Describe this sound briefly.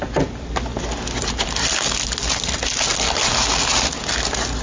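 Hands opening a cardboard trading-card box: the plastic wrap is slit and scraped away, and the cardboard lid is worked open, giving irregular scraping, rubbing and crinkling with small clicks.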